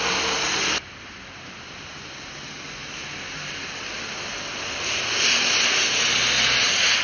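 Steady outdoor hiss with no distinct events. It drops abruptly about a second in, then builds back up over the next four seconds to a steady level.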